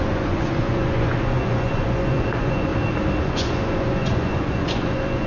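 Steady street traffic noise: a continuous hum and hiss with a few faint ticks, and a thin high tone that joins about a second in.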